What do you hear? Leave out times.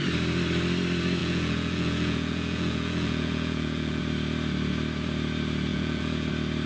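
Triumph Tiger 1050's inline three-cylinder engine starting for the first time through a newly fitted Arrow exhaust.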